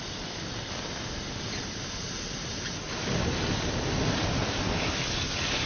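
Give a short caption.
A jet of water sprayed onto a burning toy Hummer model and the dirt around it, putting the fire out.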